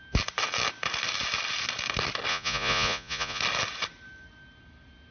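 Wire-feed welder arc crackling and spitting for about three and a half seconds, then cutting off, as a nut is tack-welded onto a broken exhaust manifold stud.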